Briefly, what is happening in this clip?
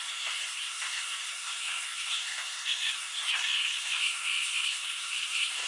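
Birds chirping and calling.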